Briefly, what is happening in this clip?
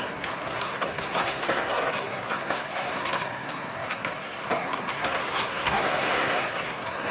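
Excavator demolition grapple crunching and breaking concrete and building debris in several loud, crackling bursts, with the machines' engines running steadily underneath.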